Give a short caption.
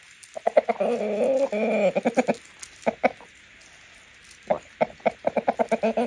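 Chickens clucking.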